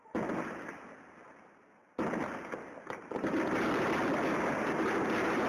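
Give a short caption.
Aerial fireworks shells bursting.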